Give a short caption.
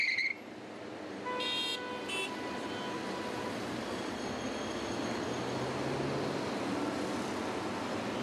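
Steady traffic noise from a busy multi-lane road, cars and vans passing.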